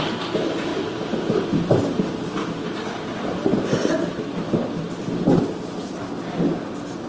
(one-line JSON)
{"title": "winter works", "date": "2011-01-19 13:55:00", "description": "Soundscape of an office windowsill. Shovellers of snow work on the roof to get it down before it falls down on someone. A man down on the street whistles when a pedestrian is passing by and the shovellers get a break. The work in the office goes on simultaneously.", "latitude": "58.38", "longitude": "26.71", "altitude": "71", "timezone": "Europe/Tallinn"}